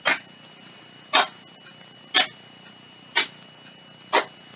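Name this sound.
hand clap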